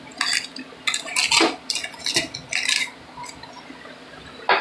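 Small items and packaging being handled and set down: a scattered series of short clicks and light rustles, with one sharper click near the end.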